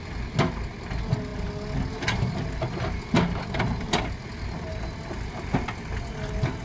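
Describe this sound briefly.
JCB 3DX backhoe loader's diesel engine running as it digs with the rear backhoe bucket, with repeated sharp clanks from the bucket and boom linkage.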